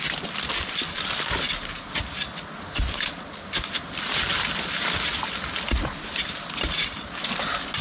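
Long hand-held digging bar stabbing repeatedly into sandy, stony soil, loosening earth around buried roots: irregular knocks about once a second, the loudest about five and a half seconds in, with small clicks and scrapes of loose dirt and debris between them.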